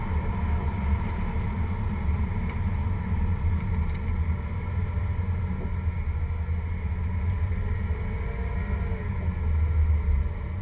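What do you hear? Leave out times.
BMW driving slowly on asphalt, heard from a low bumper-mounted camera: a steady low rumble of tyre and wind noise on the microphone, with the engine's hum rising and falling faintly.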